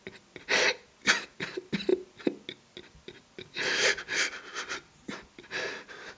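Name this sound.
breathing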